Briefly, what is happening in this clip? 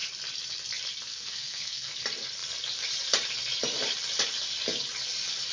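Green chillies sizzling in hot oil in a kadhai, stirred with a ladle that scrapes and knocks against the pan every so often.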